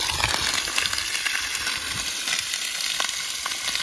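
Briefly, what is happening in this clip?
Water gushing steadily from the discharge pipe of a newly drilled well, driven by the submersible pump set at 56 metres.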